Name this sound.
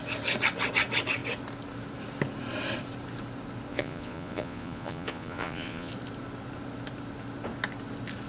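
paper rubbing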